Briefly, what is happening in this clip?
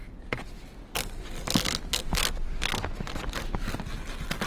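Blue painter's tape being pulled off the roll, torn and pressed along the edge of a plastic skylight dome: irregular crackling and ripping, over a low rumble of wind on the microphone.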